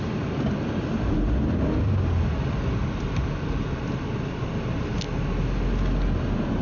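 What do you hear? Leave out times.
Car moving slowly on a wet road, heard from inside the cabin.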